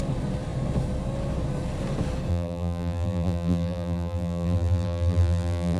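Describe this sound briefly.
Car running, heard from inside the cabin as it drives slowly through flooded roads in rain: a steady low engine and road rumble with a faint wavering whine.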